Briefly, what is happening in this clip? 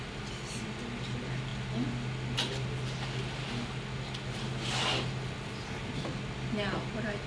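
A steady low hum fills the room throughout, with faint, low voices now and then and a few soft clicks from handling a book.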